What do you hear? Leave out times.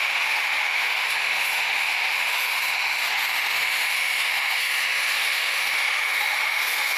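Reciprocating saw with a flat blade running steadily as the blade scrapes barnacle crust off a boat's sterndrive lower unit, a continuous rattling buzz with no pauses.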